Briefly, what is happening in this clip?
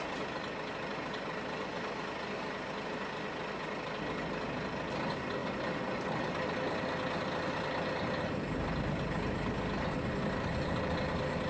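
Interior sound of a Kashima Rinkai Railway 6000-series diesel railcar.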